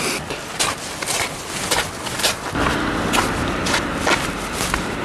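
Footsteps of a person walking on a snowy pavement, roughly two steps a second. From about halfway a vehicle engine's steady low hum joins in.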